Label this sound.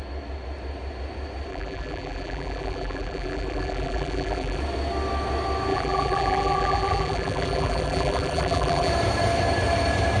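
diesel locomotive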